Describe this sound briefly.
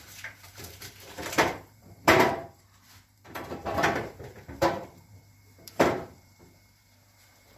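Refrigerator door opened and later shut, with scattered knocks, bumps and rattles of things being moved about inside the fridge.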